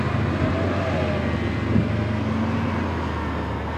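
Road vehicles at a grade crossing, a transit bus and a box delivery truck, driving by: a steady low engine hum with road noise, and one short tap about two seconds in.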